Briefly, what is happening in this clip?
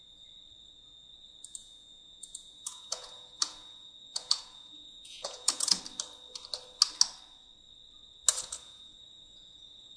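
Typing on a computer keyboard.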